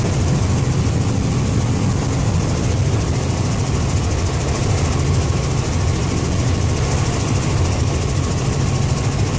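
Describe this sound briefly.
Steady drone of a light helicopter's engine and rotor in flight, heard from inside the cabin.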